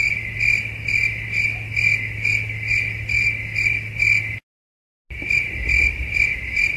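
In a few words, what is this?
cricket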